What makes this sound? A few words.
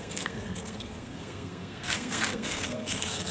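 plastic bag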